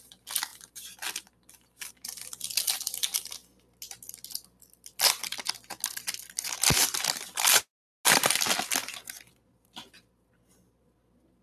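Foil wrapper of a trading-card pack crinkling and tearing as it is pulled open by hand, in irregular bursts that stop about nine and a half seconds in.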